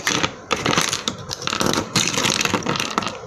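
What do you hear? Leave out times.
Small plastic toy furniture and accessories clattering and rattling as they are tipped over, dropped and pushed across a wooden tabletop.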